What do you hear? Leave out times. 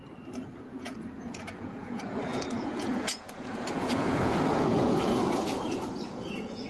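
A screwdriver undoing the screws of a portable generator's alternator end cover: scattered small metallic clicks and ticks.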